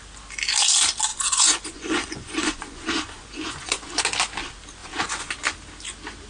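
A thin potato crisp bitten and chewed: a loud crunch about a second in, then a run of smaller chewing crunches that fade away over the next few seconds.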